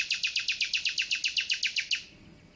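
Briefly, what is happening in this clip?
Common nightingale singing.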